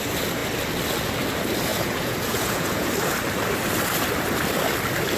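Fast creek current rushing steadily, with water splashing around a wading angler's legs in the shallows.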